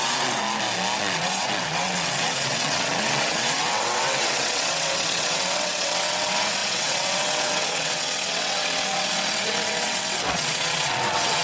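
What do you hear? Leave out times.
Several demolition derby cars' engines revving up and down at once, their pitches rising and falling over one another over a loud, steady din.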